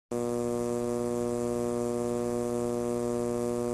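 Steady electrical buzzing hum on a VHS tape transfer, playing over a stretch of blank, snowy tape. It starts abruptly a fraction of half a second in.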